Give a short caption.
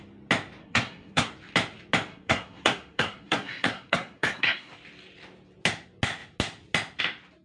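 Hand hammer forging a red-hot steel blade, cut from a motorcycle brake disc, on a round post anvil.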